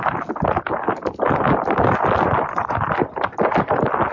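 Strong wind buffeting the microphone: an uneven, gusting rumble with constant irregular thumps.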